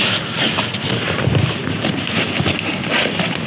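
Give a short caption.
Cardboard shipping box handled and opened by hand.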